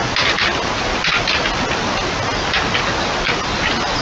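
Computer keyboard keys tapped as a few letters and a word are typed: short, light clicks, single or in quick pairs, at an uneven pace.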